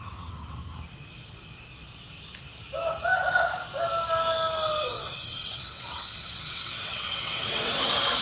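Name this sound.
rooster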